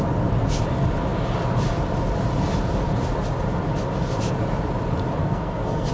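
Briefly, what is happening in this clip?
Steady low road and tyre rumble inside the cabin of an MG5 EV electric estate car driving along, a quiet ride with no engine note, over a road surface that isn't the best.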